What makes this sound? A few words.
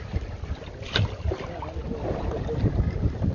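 wind noise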